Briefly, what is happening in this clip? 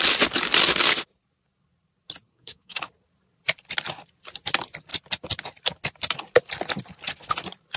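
Hands pressing and kneading slime, giving rapid crackling and popping clicks as air pockets are squeezed. The sound comes in several stretches with short gaps between them. One stretch is a slime packed with foam beads.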